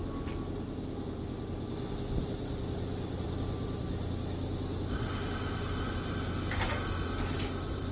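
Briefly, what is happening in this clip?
Nankai 7100-series electric train starting away from a station stop.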